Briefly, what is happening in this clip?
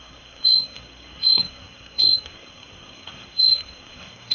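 Lowrance Elite 4x HDI fish finder's keypad beeping as its buttons are pressed to step through the menus.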